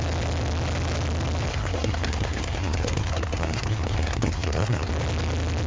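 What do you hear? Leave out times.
Big-block V8 running steadily at idle on its first start, loud enough to overload the recording.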